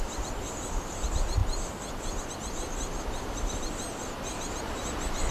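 Nestling birds in a wooden nest box keeping up a rapid, irregular stream of high, thin begging chirps. A low rumble rises near the end.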